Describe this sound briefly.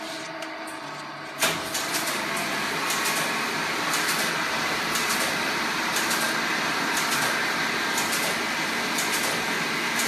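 Rebuilt Turing bombe code-breaking machine.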